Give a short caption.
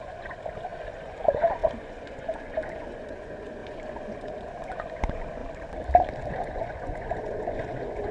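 Muffled underwater sound picked up by a camera held underwater: steady water sloshing and gurgling, with a few sharp knocks.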